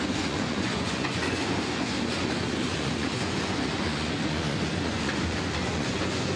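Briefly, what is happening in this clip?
Freight train cars (tank cars and boxcars) rolling past close by: a loud, steady rolling noise of steel wheels on the rails.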